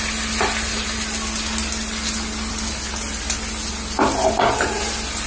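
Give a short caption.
Parboiled basmati rice being tipped into hot ghee in a frying pan, sizzling steadily. A few sharp clinks of utensils against the pan cut through it.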